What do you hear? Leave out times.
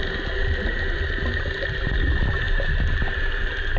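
Underwater sound of a camera submerged over a shallow reef: a steady hiss with muffled low swells of moving water and faint crackling clicks.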